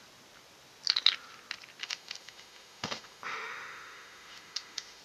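Small clicks and ticks of a vape mod's metal tank and a plastic e-liquid dropper bottle being handled while the tank is refilled and screwed back on. A cluster of clicks comes about a second in and a sharper one near three seconds, followed by a soft hiss lasting about a second.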